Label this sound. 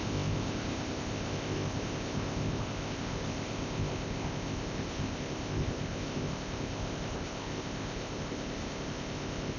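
gunshots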